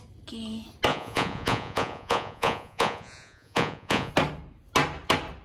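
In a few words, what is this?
knocking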